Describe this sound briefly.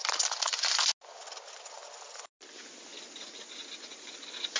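Pencil scratching across paper while writing: short runs of quiet strokes broken by abrupt cuts.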